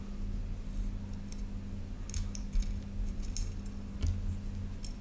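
Scattered faint clicks and ticks, about one a second, from small LEDs and their wire leads being handled and pushed into a small circuit board, over a low steady hum.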